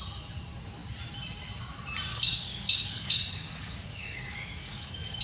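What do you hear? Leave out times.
Forest ambience: a steady high-pitched insect drone.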